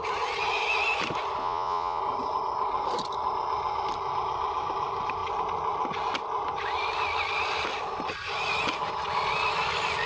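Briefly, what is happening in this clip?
Huina RC dump truck's electric drive motor and gearbox whining steadily as the loaded truck drives over dirt, with scattered small clicks throughout.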